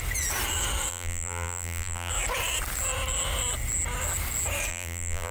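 Live rats in a wire cage trap giving harsh, rasping squeals in short spells of a fraction of a second to about a second, over an insect's steady pulsing high chirp.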